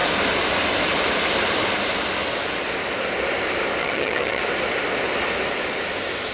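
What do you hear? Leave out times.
Rushing water of a waterfall.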